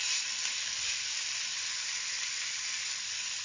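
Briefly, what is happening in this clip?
Sliced lotus root and peppers stir-frying in a nonstick wok: a steady sizzle.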